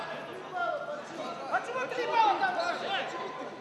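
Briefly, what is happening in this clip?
Crowd chatter in a large sports hall: several voices talking and calling out over one another, with no single speaker standing out.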